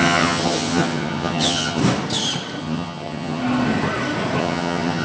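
CPS CL86 case packing machine running: a steady mechanical clatter from its conveyors and drives, with a short rising-and-falling whine at the start and short hissing bursts twice in the middle and again near the end.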